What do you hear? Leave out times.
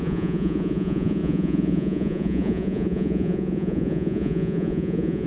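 Yamaha sport bike's engine running at road speed, heard from the rider's seat with wind hiss. The engine note sinks slowly.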